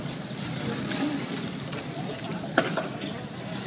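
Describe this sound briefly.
Riverside ambience heard from a rowing boat: distant voices and bird chirps over a steady hiss.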